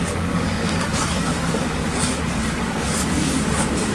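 Desktop PC running as it boots, its fans and CPU cooler giving a steady low hum with a faint hiss, and a few faint ticks.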